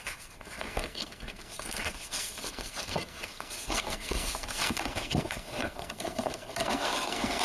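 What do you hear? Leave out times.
Cardboard figure box being opened by hand: tape pulled from a flap.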